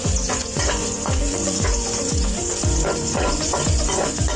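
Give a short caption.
Chopped garlic sizzling in hot oil in a dark pan, stirred with a spatula that scrapes and taps against the pan over and over.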